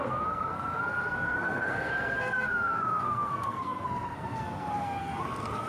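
Emergency-vehicle siren wailing. It rises in pitch for about two and a half seconds, falls more slowly for about three, and starts rising again near the end, over a steady rush of background noise.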